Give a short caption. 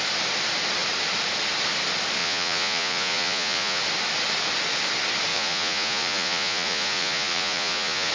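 White water rushing and churning between rocks in a stream or small waterfall: a loud, steady rush that does not change.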